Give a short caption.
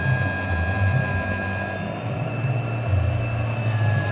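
Handheld electric saw running steadily as it cuts along a sheet of solid surface countertop material, a continuous motor sound with a steady high whine.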